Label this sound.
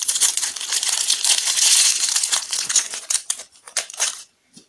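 plastic packaging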